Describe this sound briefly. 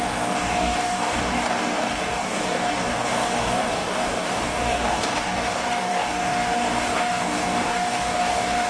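Shopsmith running as a drill press, a steady motor whine, as a 3/8-inch Forstner bit bores shallow counterbore holes into a wooden board.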